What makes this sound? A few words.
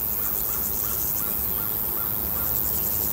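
insects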